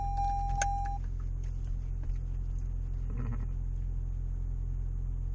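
Car seatbelt-reminder chime, a steady high beeping tone that stops just after a click about half a second in, followed by the low, steady hum of the car's cabin.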